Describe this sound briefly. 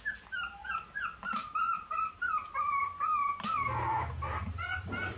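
Puppy whimpering and yelping in a rapid run of short, high cries, ending in a few longer whines that fall in pitch.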